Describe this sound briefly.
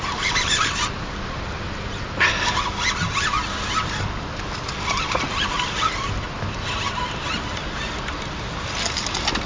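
Wind rumbling on the microphone over open water.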